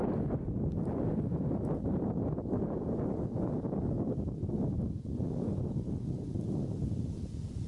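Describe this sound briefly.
Wind buffeting the microphone: a loud, gusty low rumble that rises and falls.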